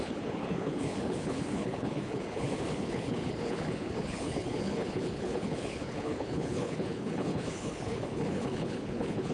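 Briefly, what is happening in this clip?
Container freight train of flat wagons rolling steadily past, with a continuous rumble of wheels on rail and a clickety-clack over the rail joints. Several brief high-pitched wheel squeals come and go.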